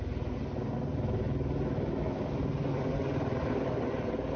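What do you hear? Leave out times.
Helicopter overhead, lifting a cut tree on a long line, with a continuous rapid rotor beat that swells and eases gently as it moves.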